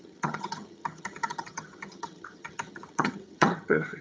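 Typing on a computer keyboard: a run of quick, uneven keystrokes, with two louder key strikes near the end.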